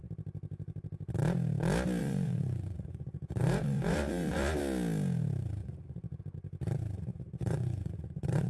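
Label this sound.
motorcycle exhaust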